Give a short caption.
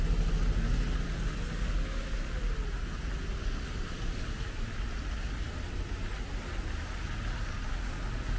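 City street traffic.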